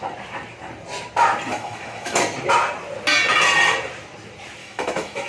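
A stainless-steel spice box (masala dabba) and its lid clink and clatter, with a few sharp metal knocks and brief ringing as it is opened and set down on the gas stove.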